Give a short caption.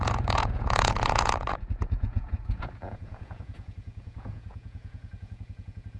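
ATV engine running steadily with an even pulse.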